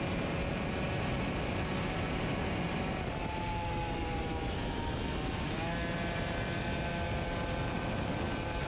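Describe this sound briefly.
Small two-stroke moped engine running hard at high revs, its pitch falling and climbing several times as the throttle is worked.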